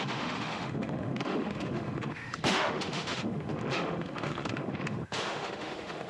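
Artillery fire: towed howitzers firing and shells bursting in a continuous din of blasts, with the loudest blast about two and a half seconds in.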